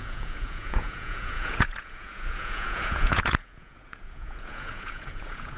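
Water rushing along a water slide under a sliding rider, with a few sharp knocks, then a splashdown into churning water about three and a half seconds in. After it the rushing is quieter and duller.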